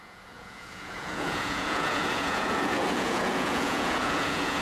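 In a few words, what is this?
train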